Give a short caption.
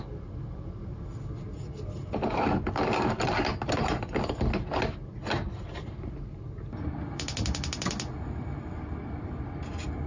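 Aluminium Bialetti moka pot being screwed together, its metal threads scraping and clicking in a cluster of sharp sounds.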